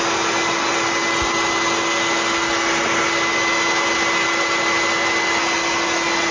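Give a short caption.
Wet/dry shop vacuum running steadily with a high whine, picking up water spilled while draining a water heater.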